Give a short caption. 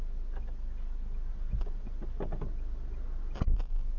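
Steady low rumble of a car interior picked up by a dashcam, with a few sharp knocks.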